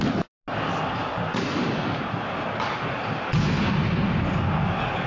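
Football stadium crowd noise during a flare show, broken by several sharp bangs of firecrackers, the loudest about three and a half seconds in. The sound cuts out for a moment near the start.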